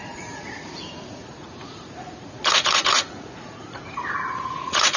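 Nikon D5300 DSLR shutter firing in two quick bursts of several clicks each, about two and a half seconds in and again about four and a half seconds in. Faint bird chirps sound in the background.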